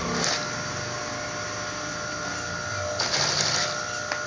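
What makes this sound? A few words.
sewing machine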